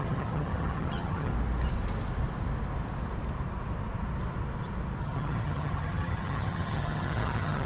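Steady low outdoor rumble, with a few short high bird chirps scattered through the first half.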